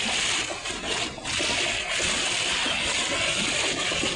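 Water splashing and sloshing as a person wades quickly through thigh-deep water, his legs kicking up spray with each stride.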